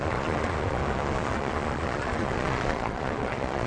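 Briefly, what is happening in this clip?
Motorboat running fast along a canal: loud rushing of churned water along the hull, with wind buffeting the microphone and the steady hum of the engine underneath.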